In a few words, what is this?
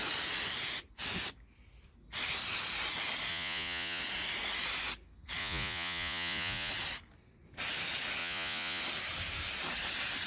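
spray can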